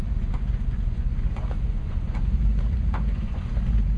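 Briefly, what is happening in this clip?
Early Ford Bronco's engine running at low revs, with a steady rumble, as the truck crawls up a rocky, rutted dirt trail.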